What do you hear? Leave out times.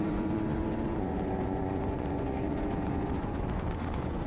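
Twin-cylinder race motorcycle engine at full throttle.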